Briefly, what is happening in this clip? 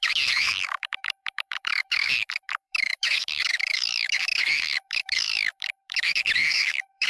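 Swiftlet call recording used as a sound-player lure for swiftlet houses: dense, high twittering chirps.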